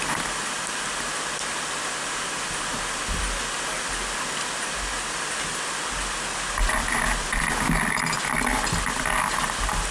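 Steady wind and water noise around a fishing kayak at sea. About six and a half seconds in, irregular knocks and rattles begin as the anchor chain and anchor are handled and wound up to the reel.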